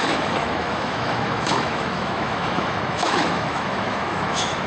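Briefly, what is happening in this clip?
Tennis rally.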